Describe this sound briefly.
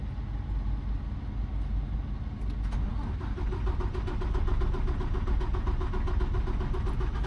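Diesel semi-truck engine trying to start and run while starved for fuel.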